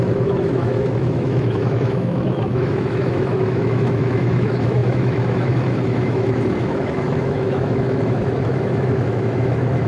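Large diesel engine idling: a steady low drone with a constant hum.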